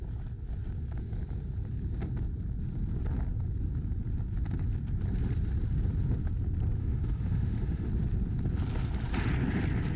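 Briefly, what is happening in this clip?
Wind buffeting a GoPro's microphone on a fast ski run, a heavy steady rumble.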